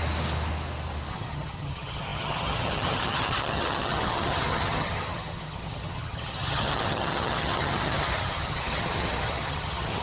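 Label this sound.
waves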